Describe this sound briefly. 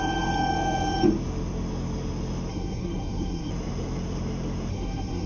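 Sirona inLab MC XL milling unit's stepper motor driving an axis during auto-calibration.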